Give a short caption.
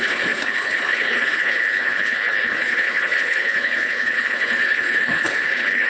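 CNC mill boring bar cutting a cylinder bore in an aluminium Lotus 910 engine block, with a steady high-pitched whine that grows slightly louder.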